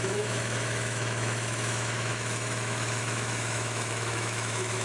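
Steyr 1100 tractor's diesel engine running steadily under heavy load while it pulls a weight-transfer sled, holding one constant engine speed.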